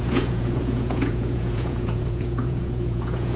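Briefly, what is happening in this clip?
Scattered small clicks and taps of altar vessels being handled (paten and chalice).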